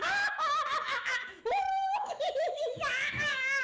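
A young child laughing and squealing loudly in high-pitched giggles during rough play, with one longer pulsing squeal about halfway through.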